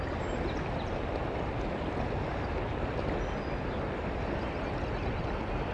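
Steady rushing of the river current. A spinning reel starts to click right at the end.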